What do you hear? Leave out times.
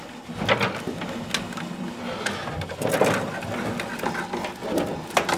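Hands handling thermostat wire and a stiff fish wire at a hole in drywall, joining them and pulling them through: faint scattered rustles and small clicks with two sharper clicks.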